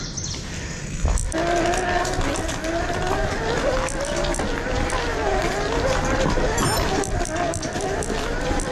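Specialized S-Works Levo electric mountain bike rolling down a rocky singletrack: rumble and frequent knocks and rattles as the bike runs over rocks, with a wavering tone that rises and falls throughout.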